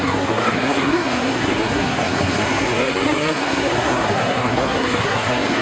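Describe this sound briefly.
A pack of BriSCA F2 stock cars racing together, many engines running at once. Their overlapping notes keep climbing and dropping as the drivers rev.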